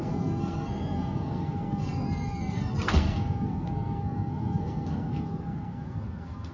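A door shuts with a single sharp thud about three seconds in, over a steady low rumble and drone.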